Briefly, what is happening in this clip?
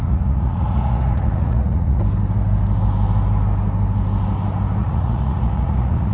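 Dodge Charger SRT's V8 engine heard from inside the cabin, running steadily at a low drone.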